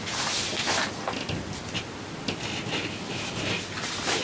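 Printed paper pattern sheets rustling as they are handled and turned by hand, in several soft swishes.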